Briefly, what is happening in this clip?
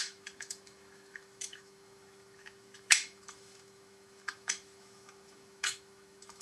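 Metal parts of a full-metal RC excavator arm clicking and knocking as they are handled and fitted together by hand: about eight sharp clicks.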